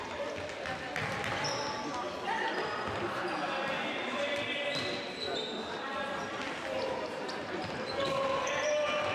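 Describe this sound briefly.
Indoor football match in a sports hall: the ball being kicked and bouncing on the hard floor, with players' and spectators' voices and calls echoing around the hall.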